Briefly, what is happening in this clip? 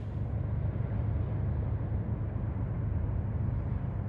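Small waves washing up and foaming over a sandy beach, a loud even hiss of surf.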